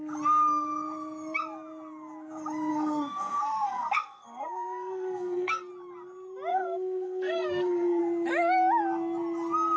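A small dog howling in two long, steady howls, the second starting about four seconds in, while puppies on the computer's speakers yip and whimper in short, high, falling cries over it.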